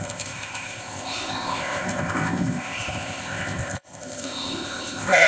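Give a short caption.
A flock of sheep and lambs bleating, many overlapping calls one after another.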